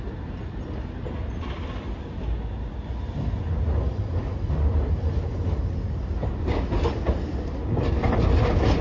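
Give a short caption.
Hiroden streetcar passing close by.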